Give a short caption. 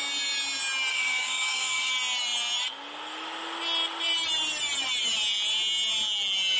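Corded angle grinder with a cut-off wheel cutting through a dirt bike's steel drive chain, jammed against the front sprocket after being thrown.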